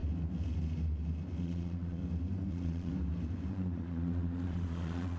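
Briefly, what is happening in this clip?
Street traffic.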